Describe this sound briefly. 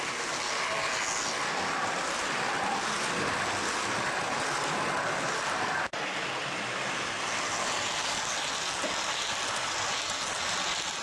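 Model trains running on a layout.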